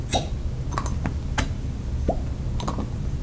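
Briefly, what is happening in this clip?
Cupping cup being pulled off and set back on skin during fire cupping: a handful of short pops and clicks.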